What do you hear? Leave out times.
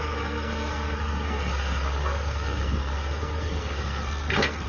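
Two hydraulic excavators, one a Komatsu, with their diesel engines running steadily under load while digging and dumping soil. A few sharp clanks cut through the engine sound.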